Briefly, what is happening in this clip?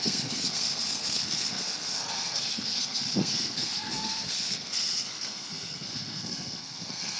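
Steam shovel working: a steady hiss of steam with irregular clanks and knocks from its machinery as it digs and swings.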